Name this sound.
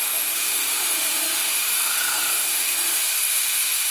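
jigsaw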